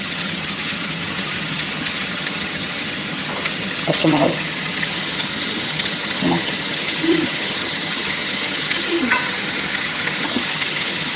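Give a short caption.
Chopped onions frying in hot oil in a pan, sizzling steadily.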